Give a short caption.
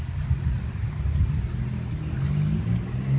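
Low rumble of a motor vehicle's engine.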